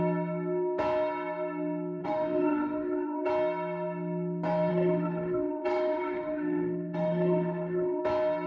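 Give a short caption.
A swinging church bell.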